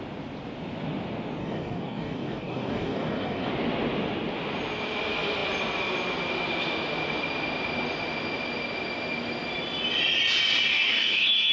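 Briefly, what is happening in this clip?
Moscow Metro train running through the station: a rumble builds.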